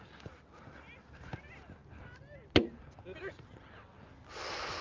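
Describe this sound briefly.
A ball smacking into goalkeepers' gloved hands as it is thrown and caught around a circle.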